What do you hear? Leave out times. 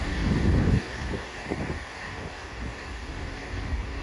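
Diesel multiple unit running at a station platform.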